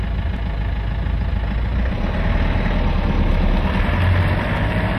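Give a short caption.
A motor vehicle driving past.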